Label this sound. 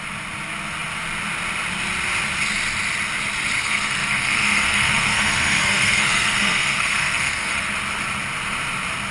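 motorcycle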